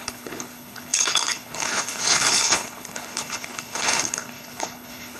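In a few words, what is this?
plastic bag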